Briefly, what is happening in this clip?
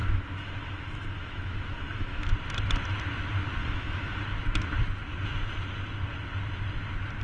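Wind rushing over a helmet-mounted GoPro and the rumble and rattle of a mountain bike descending a dirt trail, with a few sharp knocks as it rides over bumps.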